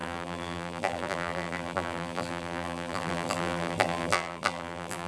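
Metal spoon clinking and scraping against a ceramic bowl while stirring and scooping thick rice porridge: a scatter of light taps, with two louder clinks about three and a half and four and a half seconds in, over a steady background noise.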